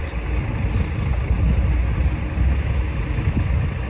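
Power-folding fabric roof of an Aston Martin DB11 Volante running through the end of its lowering cycle, the mechanism working as the tonneau cover closes over the stowed roof, against a low, uneven rumble.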